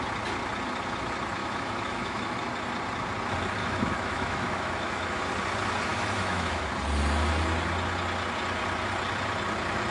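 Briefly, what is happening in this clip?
Truck-mounted crane's engine running steadily while it lifts a load.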